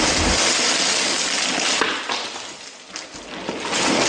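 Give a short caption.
A boxful of plastic fidget spinners poured out onto a bed in a long, dense rattling rush.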